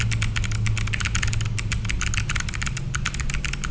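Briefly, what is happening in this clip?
Fast, continuous typing on a 65% custom mechanical keyboard with Kailh Box Jade clicky switches, an aluminium plate and PBT keycaps.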